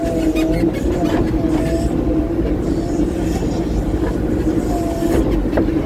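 Front end loader's diesel engine running steadily, heard from inside the cab, with a higher whine that wavers up and down in pitch over the low drone.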